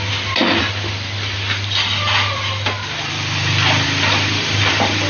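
Strands of dough deep-frying in hot ghee in a kadhai, sizzling softly while a wire mesh skimmer stirs and lifts them. The skimmer gives a sharp metal click against the pan about half a second in and a lighter one near the end.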